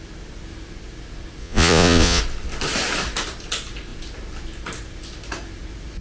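A cat's fabric play tunnel rustles in one sudden loud burst about a second in as a cat scrambles inside it. It fades quickly, then a few lighter scratches and rustles follow.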